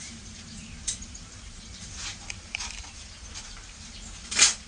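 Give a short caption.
Soft rustling and scraping of leaves and soil as gloved hands weed around tomato plants with a small hand tool.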